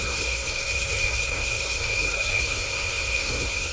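Wltoys K989 1/28 RC car's 130-size brushed electric motor and four-wheel-drive gears spinning flat out on the rollers of a speed checker: a steady high-pitched whine over a constant hiss.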